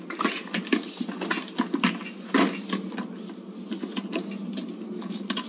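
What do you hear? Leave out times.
Water sloshing and dripping as a washcloth is dipped and wrung out in a wash basin to rinse the patient's foot, with light clatter against the basin.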